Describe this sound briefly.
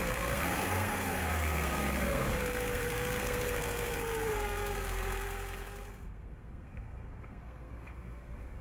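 1971 BMW 1602's 1.6-litre four-cylinder engine being revved with the bonnet open.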